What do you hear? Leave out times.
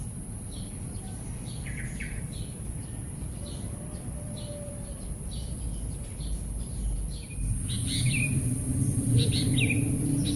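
Small birds chirping in short repeated calls over a steady high-pitched hiss.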